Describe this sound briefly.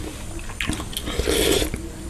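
People chewing and biting into roasted pig head meat: a run of irregular short clicks and wet mouth smacks.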